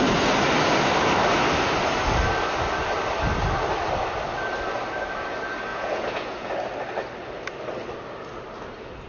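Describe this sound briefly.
Kintetsu 22000 series ACE limited express electric train passing through a station at speed without stopping.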